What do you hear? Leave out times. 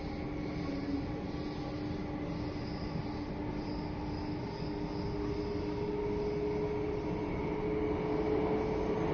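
Alstom Metropolis metro train heard from inside the passenger car while running between stations: a steady rumble with a steady motor tone.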